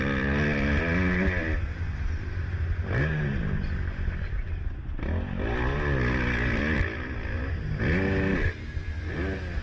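Motocross bike engine heard on board while riding a dirt track, revving up and dropping back several times as the throttle opens and closes, over heavy wind rumble on the microphone.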